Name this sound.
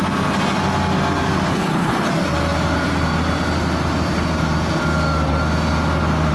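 tractor engine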